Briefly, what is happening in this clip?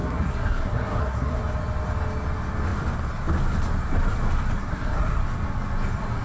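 A MAN NL263 city bus driving along, heard from inside near the front: a steady low rumble of engine and road noise.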